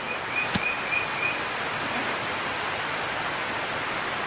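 Steady rushing outdoor background noise in woodland, with a bird giving about five quick, high chirps in the first second and a half. A single sharp click sounds just under a second in.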